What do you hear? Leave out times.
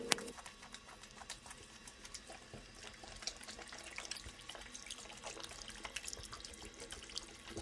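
Hands being washed under a running tap: water running and splashing into a sink, with many small splashes and drips.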